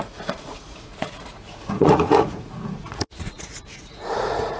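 Handling noises: scattered clicks and rustling, with a louder rough rustle about two seconds in and a soft breathy rush near the end.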